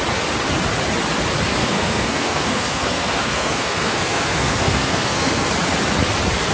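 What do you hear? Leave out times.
Waterfall and white-water stream rushing: a steady, even hiss of falling water.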